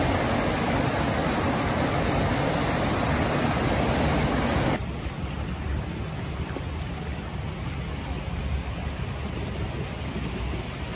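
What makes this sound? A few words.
river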